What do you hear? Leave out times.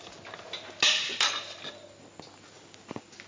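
Scattered metallic clinks and knocks of tools and parts as the main bearing caps are worked off a Holden 304 V8 block with a long bar and set down on a steel bench.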